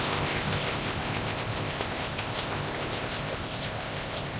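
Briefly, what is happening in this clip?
Steady autumn rain falling, with scattered close drops ticking now and then.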